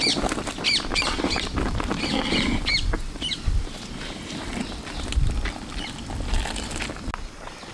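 Spaghetti being stirred with a metal ladle in a large aluminium pot of boiling water: a patter of bubbling with scattered clicks and scrapes. Birds chirp in short rising-and-falling calls through the first half.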